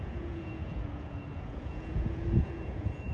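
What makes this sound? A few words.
reversing alarm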